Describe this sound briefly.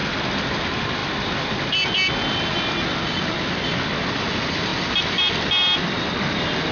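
A convoy of two-stroke Simson mopeds running along the road, with engine and wind noise throughout. Horns beep repeatedly over it.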